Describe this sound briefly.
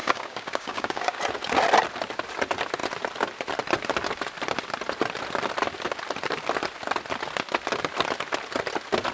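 Steady rain pattering on a tent's fabric fly, heard from inside the tent, as a dense crackle of drops with now and then a louder knock.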